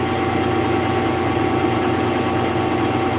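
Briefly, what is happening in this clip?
Drill press running, a quarter-inch bit cutting pin holes through a steel knife blade.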